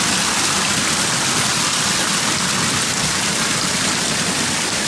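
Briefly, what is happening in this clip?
Water wall fountain: several spouts pour sheets of water down a stone-clad wall into a basin, making a steady splashing of falling water.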